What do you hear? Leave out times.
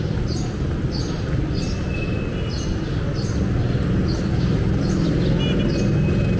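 Street traffic on a wet road: motorcycles and cars going by.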